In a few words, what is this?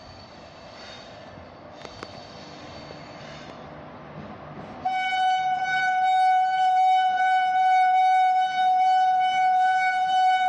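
train horn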